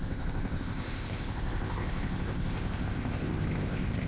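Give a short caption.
Boeing CH-47 Chinook tandem-rotor helicopter flying over, its rotors beating rapidly with engine noise.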